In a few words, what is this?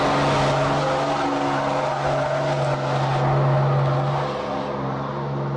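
truck engine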